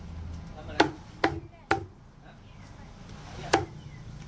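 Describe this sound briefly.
Meat cleaver chopping raw chicken on a thick round wooden chopping block.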